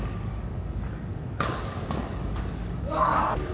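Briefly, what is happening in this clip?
Badminton rally: sharp racket strikes on a shuttlecock, several in quick succession.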